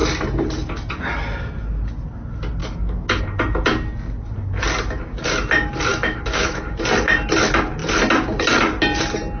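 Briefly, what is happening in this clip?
Hand tools working on a motorcycle's front end: several runs of quick metallic clicks from a ratchet wrench turning bolts, with tools clinking against metal.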